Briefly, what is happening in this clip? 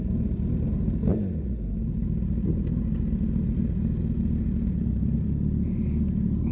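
Sport motorcycle's engine running while riding slowly.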